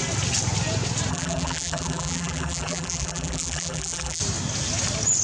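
Outdoor ambience: a steady low rumble with scattered light clicks and rustles, and a few faint, brief calls.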